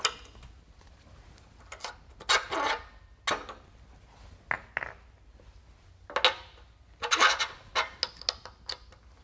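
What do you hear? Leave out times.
Metal clinks, clicks and short scrapes as a beading die is fitted into a Baileigh PH-19 power hammer's lower tool holder and its quick-release pin is set, with the hammer switched off. The knocks come in scattered clusters with quiet gaps between them.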